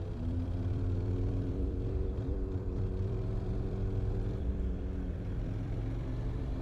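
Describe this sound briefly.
Honda NC 750 parallel-twin motorcycle engine running on the road under steady throttle.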